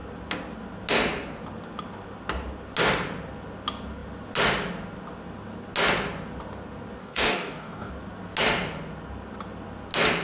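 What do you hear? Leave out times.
A hammer striking a hand-held chisel on hot steel at the anvil, sharp metallic taps each with a short ring, as the chisel cuts detail into the steel.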